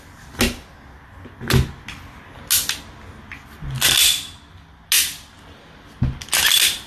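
Metallic clicks and clacks of a Glock 23 Gen 4 pistol's slide and action being worked by hand, about one a second. Two of them, a few seconds in and near the end, are longer and louder clacks.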